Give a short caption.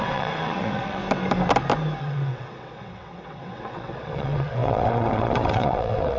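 Off-road 4x4's engine running hard while driving through deep snow, with scraping and knocking from snow and the body over the rough track.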